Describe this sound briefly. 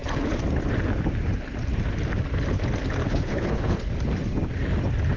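Steady wind buffeting on the microphone of a camera mounted on a mountain bike riding fast down a dirt trail, mixed with the rumble of the tyres on the dirt.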